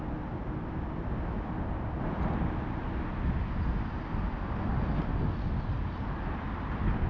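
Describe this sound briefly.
City road traffic: a steady wash of noise from passing cars with a low rumble underneath.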